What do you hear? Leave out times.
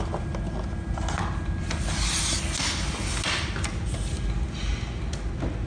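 Aluminium pole of a portable height-measuring scale being pushed into its plastic base socket and handled: scattered rubbing and small clicks.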